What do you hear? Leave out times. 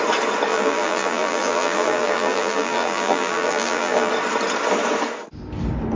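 Water running steadily from a tap into a sink.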